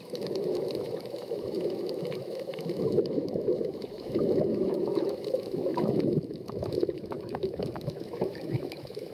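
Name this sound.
underwater water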